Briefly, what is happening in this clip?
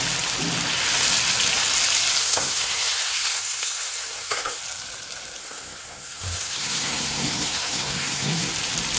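Beef head meat and chopped tomatoes sizzling in hot oil in a nonstick wok, stirred with a silicone spatula. The sizzle is a steady hiss, with a few faint knocks of the spatula against the pan.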